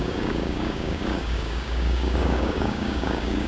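Ginger tabby kitten purring with a low, steady purr while being stroked.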